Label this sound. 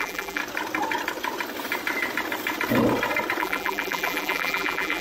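toy motor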